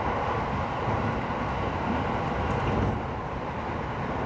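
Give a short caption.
Steady running noise heard inside a moving Aoimori Railway electric train: the rumble of wheels on rail and the car's motion.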